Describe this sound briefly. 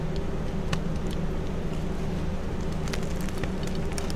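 Hands squeezing and crumbling powdery reformed gym chalk chunks, giving scattered small crunches and crackles. A steady low background hum runs underneath and is the loudest part.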